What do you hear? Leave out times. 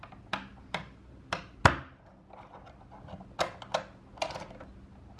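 Small magnetic balls clicking as they snap together, with stretches of rattling and rubbing as clusters of them are pressed and rolled into blocks on a hard tabletop.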